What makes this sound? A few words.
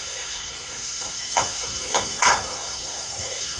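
pot and utensil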